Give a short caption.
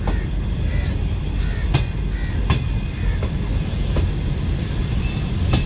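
Greenline Express passenger train running on the track.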